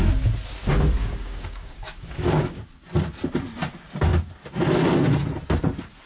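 Several knocks and bumps, about six in all, with rustling in between, as things are handled in a small enclosed space. A low rumble comes with the first bumps.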